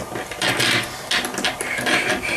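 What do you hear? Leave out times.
Plastic K'nex rods and connectors clicking and snapping together as they are handled and fitted.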